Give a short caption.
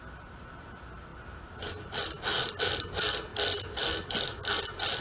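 Rapid ratcheting clicks from the freewheel pawls in a VeloSolex 3800's rear wheel hub as the hub is turned back and forth by hand.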